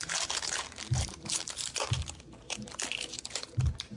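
Foil wrapper of a hockey card pack being torn open and crinkled by hand: a run of crackling rustles, with a few dull knocks as the pack is handled.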